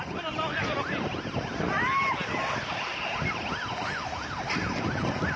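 Emergency vehicle siren sounding a fast rising-and-falling wail, about two to three cycles a second, over a dense noisy background.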